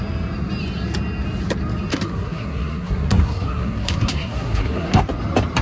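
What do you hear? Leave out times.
Steady low rumble inside a parked Boeing 737-900ER's cabin, with frequent sharp clicks and knocks as the seatback pocket and fold-down tray table are handled.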